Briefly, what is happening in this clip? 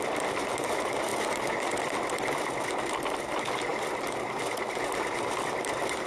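Car driving on a snow-covered road, heard from inside the cabin: a steady running noise with a fast, fine rattling clatter throughout.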